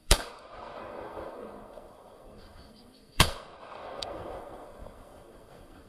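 Two pistol shots about three seconds apart, each a sharp crack followed by a rolling echo that fades over a second or more.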